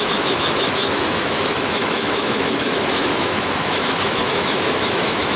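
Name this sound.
pencil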